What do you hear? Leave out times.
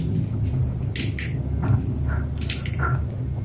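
Bare wire ends tapped again and again on a lithium power-tool battery pack's terminals, linking a good pack to a dead one.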